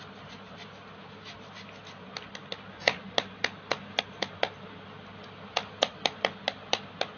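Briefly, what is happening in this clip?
Cheese being grated on a small stainless-steel flat grater over a plastic bowl.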